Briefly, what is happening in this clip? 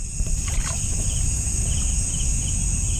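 Night chorus of crickets.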